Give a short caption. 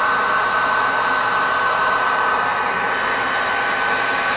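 Handheld heat gun running steadily, blowing hot air: an even rush of air with a steady high whine from its fan.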